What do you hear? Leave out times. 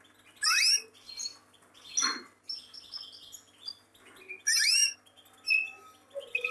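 Gloster canaries chirping and calling in scattered bursts of short notes, some sweeping upward, with brief pauses between.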